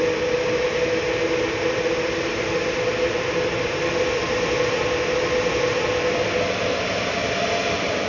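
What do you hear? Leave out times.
Jet airliner engines running.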